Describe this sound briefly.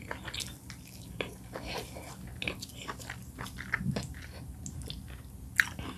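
Close-miked mouth sounds of a person chewing oat fufu and bitterleaf soup: irregular wet clicks and smacks of chewing.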